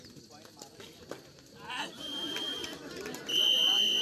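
Referee's whistle blown twice over crowd chatter and shouts: a short blast about two seconds in, then a longer, louder blast near the end.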